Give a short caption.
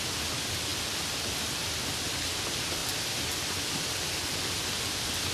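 Steady rain and wet-road noise while driving: an even hiss with a low rumble underneath that stays level throughout.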